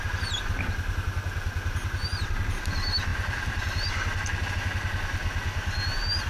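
Yamaha Rhino side-by-side's engine idling with a steady, low, even chug. A few short bird chirps sound over it.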